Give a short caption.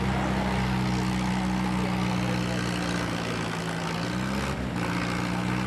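Farmall tractor engine running steadily under load as it pulls a weight-transfer sled at low speed.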